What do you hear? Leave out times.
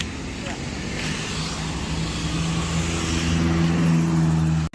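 Road traffic: motor scooters and cars passing close by, their engine hum swelling and fading as they go past.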